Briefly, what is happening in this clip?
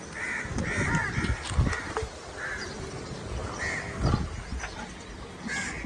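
Crows cawing.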